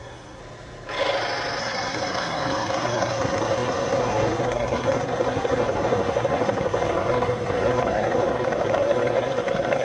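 Timken OK load test machine switching on about half a second in: its electric motor spins the hardened steel race against the test roller, a steady metallic whine over a rough grinding noise that grows a little louder as the load is pulled on. The motor keeps running under the heavy load on the treated, un-oiled metal surfaces without stalling.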